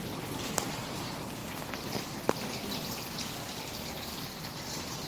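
Steady hissing background noise in a large indoor lobby, with two sharp clicks about a second and a half apart.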